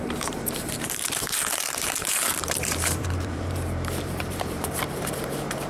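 Foil trading-card pack wrapper being torn open and crinkled, a dense crackling from about one to three seconds in.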